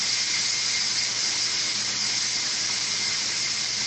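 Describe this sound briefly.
Steam hissing steadily from the pressure-release valve of a Pampered Chef Quick Cooker electric pressure cooker, venting its built-up pressure after cooking.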